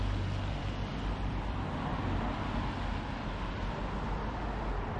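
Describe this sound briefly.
Street traffic on a rain-wet road: a steady wash of engine and tyre noise with a low rumble underneath.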